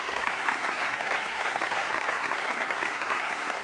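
Audience applauding steadily, the dense clapping of many hands.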